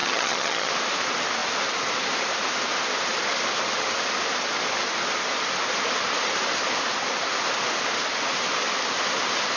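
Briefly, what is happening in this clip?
Forest river running steadily, an even rushing hiss of flowing water.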